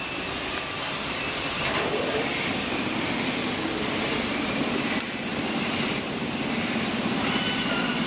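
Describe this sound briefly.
Abrasive drum sanding machine grinding and brushing stainless steel sink panels.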